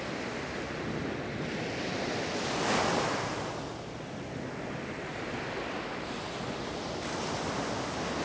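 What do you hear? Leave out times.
Sea waves breaking on a beach, with a steady wash of surf.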